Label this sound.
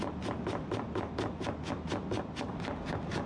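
knife chopping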